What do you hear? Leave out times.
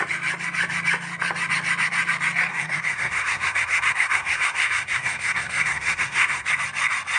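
A wire cup brush scraped back and forth by hand across a wooden cutting board, a steady, fast scratching as it scours black mould out of the wood's surface.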